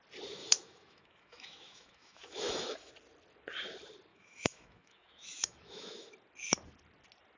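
A person breathing and sniffing near the microphone, a soft breath every second or two, with a few sharp single clicks between the breaths.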